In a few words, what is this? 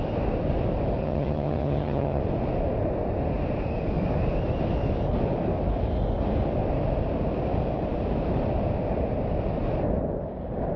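wind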